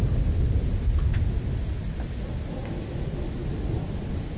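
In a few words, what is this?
thunder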